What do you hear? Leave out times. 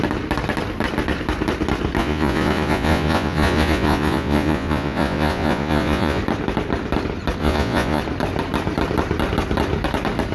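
Aerial fireworks bursting overhead.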